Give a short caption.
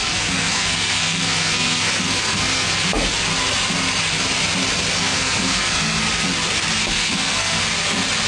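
Overhead-drive sheep-shearing handpiece running steadily as it cuts through the fleece, a continuous buzzing hiss.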